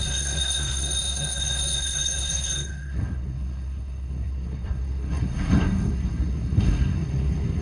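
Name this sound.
tram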